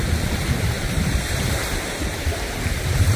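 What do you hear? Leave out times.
Wind buffeting the microphone: a gusty, uneven rumble with a steady hiss of open-air noise behind it.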